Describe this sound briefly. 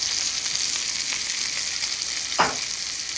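Skinless chicken breasts sizzling in melted butter in a skillet: a steady frying hiss, with a few short clicks scattered through it.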